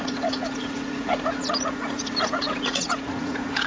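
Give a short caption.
Clicks and light knocks of small parts being handled and set down on a table, over a steady low hum, with scattered short chirping sounds throughout.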